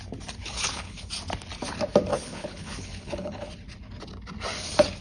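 Planner sticker sheets being handled and sorted: light paper rustling with scattered small taps, the clearest about two and four and a half seconds in.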